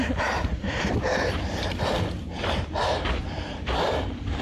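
A hiker breathing hard and fast through the mouth, about two breaths a second, out of breath from a steep climb.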